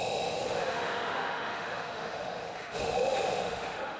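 A man doing a Darth Vader breathing impression into a close microphone: two long, heavy breaths, the second starting about three seconds in.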